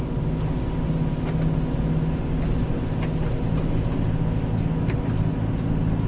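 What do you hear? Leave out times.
Volvo FH truck's diesel engine running steadily under the cab, heard from inside the cab on a downhill run.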